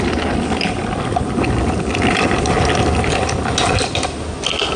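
Wooden toy train pushed by hand along wooden track, its wheels rattling over the rails, with a few sharp clicks near the end.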